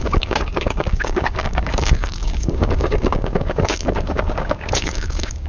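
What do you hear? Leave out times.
Close-miked eating sounds: thin noodles in thick spicy sauce being slurped and chewed wetly, with a rapid run of sticky smacking clicks, played at double speed.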